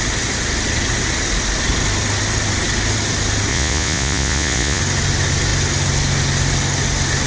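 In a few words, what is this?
bus engine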